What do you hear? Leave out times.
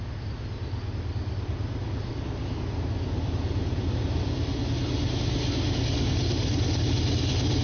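Norfolk Southern double-stack intermodal freight train approaching and passing.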